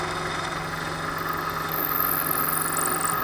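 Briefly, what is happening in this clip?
Milling machine spindle running steadily as a 3/16-inch drill bit feeds down through a metal tube.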